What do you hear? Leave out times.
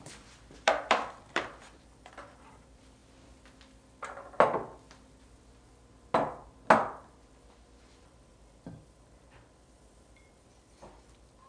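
Ceramic bowls and dishes being set down on a wooden dining table: a series of sharp clacks, mostly in close pairs.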